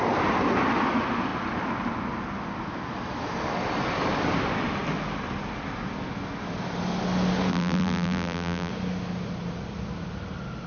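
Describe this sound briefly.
Street traffic.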